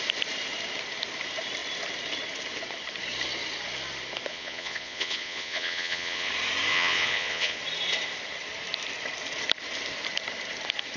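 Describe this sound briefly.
Motorcycle riding through a waterlogged street in heavy rain: a steady hiss of rain and water churned up under the wheels, with the bike's engine running beneath it.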